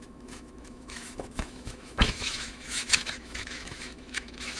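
Pages of a paperback picture book being handled and turned: paper rustling with light knocks, and one sharper knock about two seconds in.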